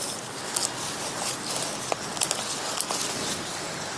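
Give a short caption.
Garden scissors snipping through amaranth stems.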